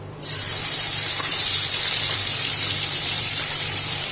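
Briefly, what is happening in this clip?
Chopped garlic frying in hot oil in a kadai.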